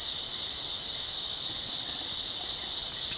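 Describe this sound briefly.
Night chorus of jungle insects such as crickets, a steady high-pitched trilling with rapid pulsing.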